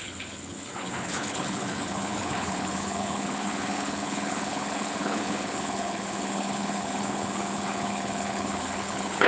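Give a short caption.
Jensen #75 toy steam engine running steadily, driving a small motor used as a generator to light an LED.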